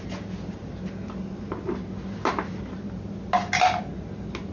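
Spoon scraping out a tin can of condensed soup and clinking against the can and the mixing bowl: a sharp clink about two and a half seconds in and a quick cluster of knocks near the end.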